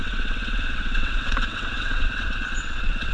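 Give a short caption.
Enduro dirt bike's engine running at low, steady speed while riding over a rocky trail, with a few sharp clicks and knocks of stones and the bike's parts.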